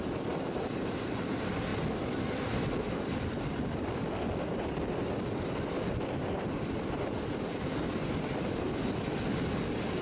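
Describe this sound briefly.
Passenger train running on the rails, heard from an open carriage window.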